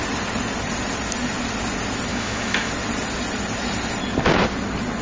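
Saucepan of water with tomato and onion at a rolling boil on a gas stove, bubbling steadily, with a couple of light clicks and one louder knock about four seconds in.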